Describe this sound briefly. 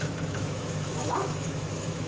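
Sliced porcini mushrooms frying in a pan with a steady sizzle, while a wooden spoon stirs a pot of bisque.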